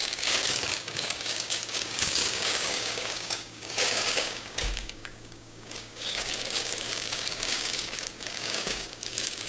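Tissue paper and clear plastic boot wrapping crinkling and rustling in repeated bursts, with short lulls, as a pair of cowboy boots is unpacked from its box.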